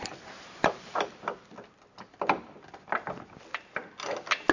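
Irregular metallic clicks and knocks, several a second, as a 7/32 Allen tool turns and tightens the clamp bolt of an aluminum truck-bed ladder-rack clamp.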